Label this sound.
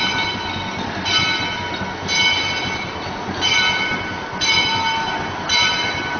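steam locomotive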